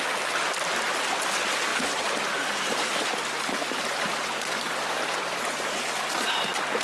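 Small creek running steadily, with scattered crunches and snaps of footsteps through dry grass and brush, and a louder knock near the end.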